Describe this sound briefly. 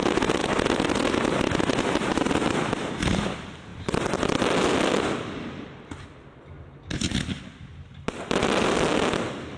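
Fireworks display firing a dense barrage of aerial shell bursts and crackle.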